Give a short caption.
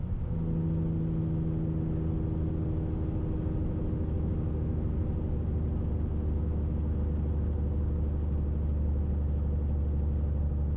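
Semi truck's diesel engine running under load, heard inside the cab, with two short breaks where the driver shifts gears.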